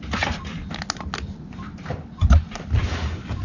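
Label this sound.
kitten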